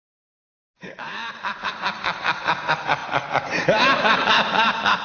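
A person laughing in a long, unbroken run of rapid snickers, about five a second, starting suddenly about a second in.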